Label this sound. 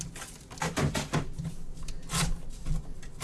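clicks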